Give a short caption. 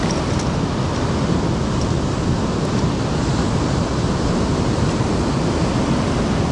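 Steady wash of sea waves and surf, with wind buffeting the microphone. A few faint clicks.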